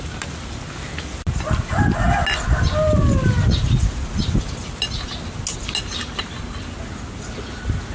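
A rooster crowing once: a single drawn-out call of about two and a half seconds that falls in pitch at the end. A few sharp clicks follow.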